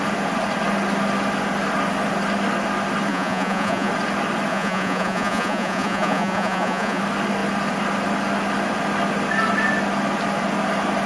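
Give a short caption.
Optimum D180x300 Vario mini lathe running with its chuck spinning while the carriage feeds toward the chuck: a steady motor and gear hum with a low steady tone.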